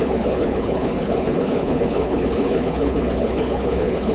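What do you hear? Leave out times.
W.H. Allen stationary engine running steadily, belted to a generator: a loud, even, fast mechanical beat over a low hum.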